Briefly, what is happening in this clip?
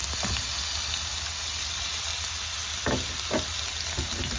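Sliced onions sizzling in hot oil in a nonstick frying pan, stirred and scraped with a wooden spatula, with scattered knocks of the spatula against the pan.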